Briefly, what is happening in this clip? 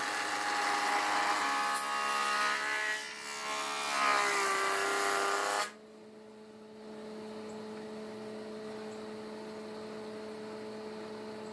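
Electric jointer running with a steady motor whine, planing a board in two passes.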